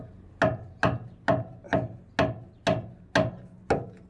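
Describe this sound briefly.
Hand tools working on a VW T4's metal bumper mounting bracket.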